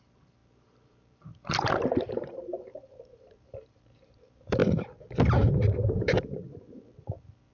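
Water gurgling and sloshing around an underwater camera in two loud bursts: one about one and a half seconds in, lasting around a second, and a longer one from about four and a half to six and a half seconds in.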